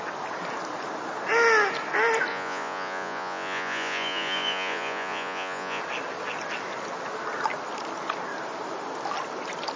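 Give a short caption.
Lakeside bird calls over a steady background hiss.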